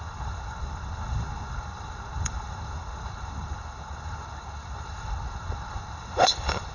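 Golf club striking a ball once: a single sharp crack near the end, just after a short swish of the swing, over faint outdoor background.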